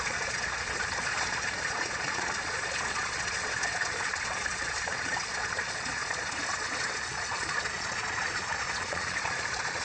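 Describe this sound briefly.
Steady trickle of running water into a garden pond.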